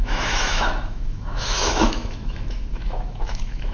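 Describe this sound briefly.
Close-miked eating of birria ramen noodles with chopsticks.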